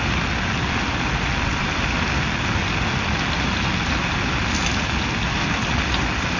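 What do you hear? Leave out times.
Portable gas camping stove burning steadily under a pot of meat: a continuous, even hiss.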